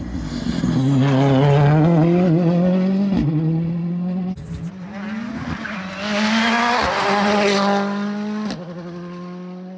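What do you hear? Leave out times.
Rally cars at full competition pace passing through a bend one after another: engines revving hard, the pitch rising and dropping with each lift-off and gear change, with tyre squeal as they slide through the corner. The loud passes come again and again, with quieter stretches between as each car drives away.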